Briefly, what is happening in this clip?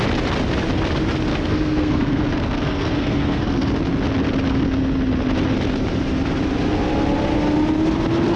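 Sport motorcycle engine at racing speed under heavy wind rush on the microphone.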